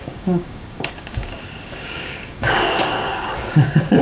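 Hand handling of a leather hat band and crocodile-leather band on a cloth-covered table: a few light clicks, then a rustle of the cloth with a sharp click about three seconds in. A short murmur of voice near the end.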